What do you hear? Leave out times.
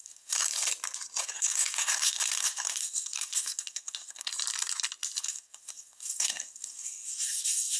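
Plastic bag of modelling clay crinkling and rustling as it is handled to take out a piece of clay.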